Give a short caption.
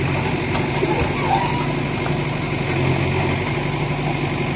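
A heavy engine running steadily.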